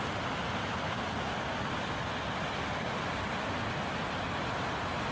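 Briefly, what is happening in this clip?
Gullfoss waterfall's water rushing, a steady, unbroken noise.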